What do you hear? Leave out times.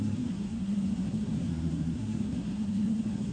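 A Toyota Celica's engine idling.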